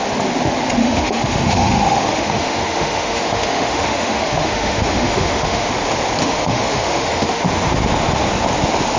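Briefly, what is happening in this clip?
Steady rush of a fast-flowing creek, with occasional thumps of a horse's hooves on the footbridge.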